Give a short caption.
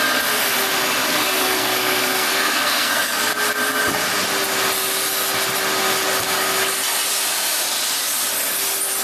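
Vacuum cleaner running continuously, its hose sucking mouse-nest debris out of a rusty motorcycle battery tray: a steady rushing noise with a whine whose pitch wavers slightly.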